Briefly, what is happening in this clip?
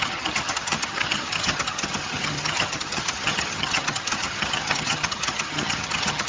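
HO scale model trains rolling across a model truss bridge.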